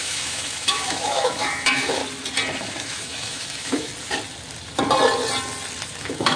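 Salted mustard greens sizzling in a hot metal wok while a metal spatula stirs them, scraping and knocking against the pan in irregular strokes, some with a brief metallic ring.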